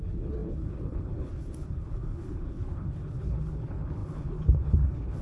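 Steady low rumble of wind buffeting the microphone, with two dull knocks about four and a half seconds in.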